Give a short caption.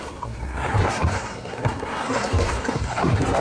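Water splashing and sloshing right at the microphone as a swimmer strokes and ducks his head through shallow water, in irregular bursts, with a low rumble from the water moving against the phone.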